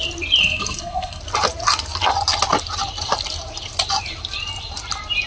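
Wet marinated mutton pieces being packed by hand into a clay pot: soft squelches with scattered light knocks and clicks.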